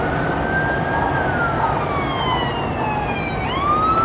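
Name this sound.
siren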